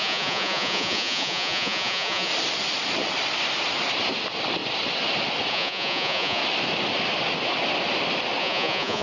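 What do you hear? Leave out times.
Wind and rushing water aboard an ocean-racing yacht sailing hard through rough seas: a steady, loud hiss of spray and wake, with wind noise on the microphone.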